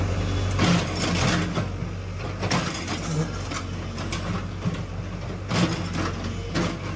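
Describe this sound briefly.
Tata Hitachi EX70 excavator's diesel engine running steadily.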